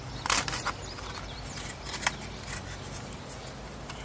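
Thin aluminium flashing windscreen being handled and set in place around a small alcohol stove: a few faint sharp metallic clicks and crinkles, a quick cluster about half a second in and single ones a little after two seconds and near the end.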